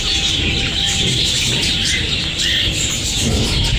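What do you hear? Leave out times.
A flock of caged budgerigars chirping and chattering, many small calls overlapping without a break.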